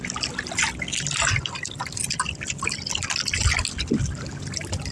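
Water dripping and splashing in small irregular drops and splats as a wet nylon handline is hauled in hand over hand over the side of a small boat.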